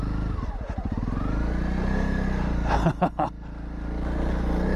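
Honda CRF300 Rally's single-cylinder engine riding along a rough lane, its revs rising after about half a second and holding. About three seconds in, a few sharp thuds, then the engine eases off briefly before picking up again.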